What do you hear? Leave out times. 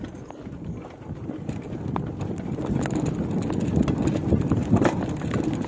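Fat-tyre mountain bike ridden uphill over a rough dirt track: tyres rolling on dirt, with frequent clicks and rattles from the bike.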